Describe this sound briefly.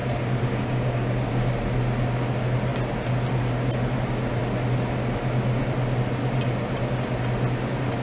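Steady low electrical hum and room noise from an ultrasonic test bench, with three groups of quick, faint high-pitched ticks.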